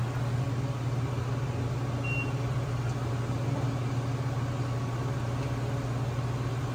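Steady low hum and hiss of running kitchen equipment, with one short high beep about two seconds in.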